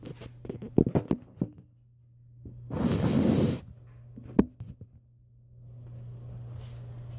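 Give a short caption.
Footfalls and handling knocks as a child moves about a hallway with a Nerf blaster.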